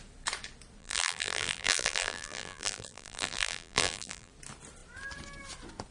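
Foil booster-pack wrapper crinkling and crackling as it is torn open, with irregular sharp crackles, loudest about one, two and four seconds in, then trading cards being handled.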